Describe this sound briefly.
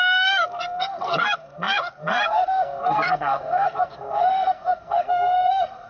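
Canada geese honking.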